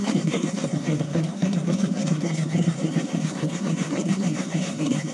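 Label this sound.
whetstone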